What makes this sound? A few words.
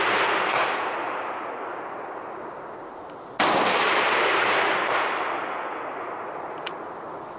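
revolver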